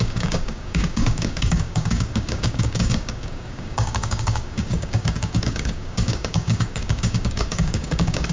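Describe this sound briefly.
Typing on a computer keyboard: a fast, irregular run of key clicks.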